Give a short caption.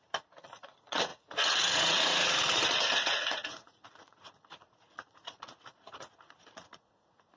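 Corded electric demolition hammer (jackhammer) chiselling into the concrete footing around a steel fence post bracket.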